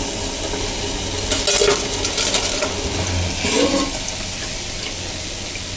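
Hot oil sizzling quietly as fried potato balls are scooped out with a steel slotted ladle, with a sharp metal clatter of the ladle about one and a half seconds in and a few lighter clinks after it.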